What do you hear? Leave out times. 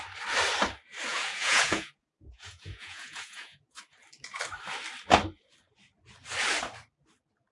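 Softbox fabric with a silver reflective lining rustling and crinkling as it is handled, in a series of short swishes.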